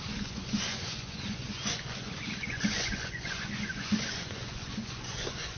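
Machete blade chopping and scraping into dry, sandy soil while digging a planting hole, a gritty stroke about once a second.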